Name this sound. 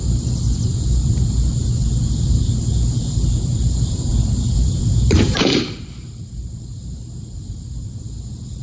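arrow impact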